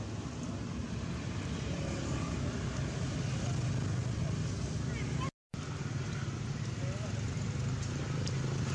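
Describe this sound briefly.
Steady low outdoor background rumble with faint, indistinct voices.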